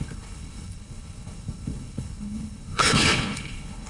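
A single .22 LR rifle shot from a RimX-action benchrest rifle, about three seconds in: a sharp crack that rings away over about a second.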